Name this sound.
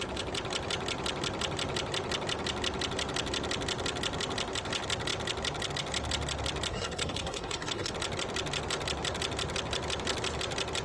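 Stirling engine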